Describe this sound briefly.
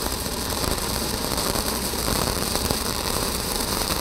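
Shielded metal arc (stick) welding with a 6010 electrode on a root pass in beveled steel plate: the arc gives a steady, harsh crackle and hiss. This is the torch sound through the back of the joint that tells the welder he is getting penetration.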